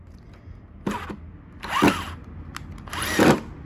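Bosch GDR 120-LI 12 V cordless impact driver run in three short trigger bursts on a screw set in wood, its motor pitch rising and falling within each burst.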